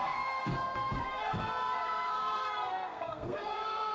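A group of young men shouting and cheering together, several voices holding long yells at once, with a few dull thumps about a second in.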